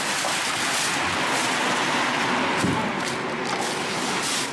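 Plastic packing wrap rustling and crinkling as it is handled, with one sharp knock about three seconds in.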